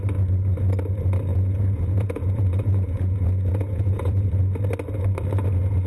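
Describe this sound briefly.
Steady loud rumble of wind and road vibration on a seat-post-mounted GoPro Hero 2 as a bicycle rolls along a concrete sidewalk, with frequent small knocks and rattles.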